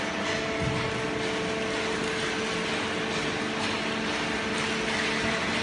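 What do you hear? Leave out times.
Horizontal hydraulic baler and its feed conveyor running, a steady machine hum with several steady tones over a noisy drone.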